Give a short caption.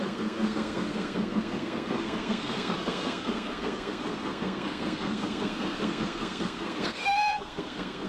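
Model steam locomotive sound.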